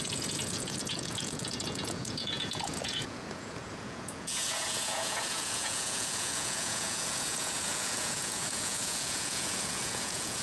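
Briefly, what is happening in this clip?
Frying in a hot titanium pan on a gas canister stove: crackling sizzle.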